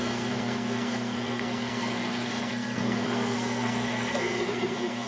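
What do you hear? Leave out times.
Band saw running with a steady motor hum, its blade cutting through a hardened block of super glue and baking soda.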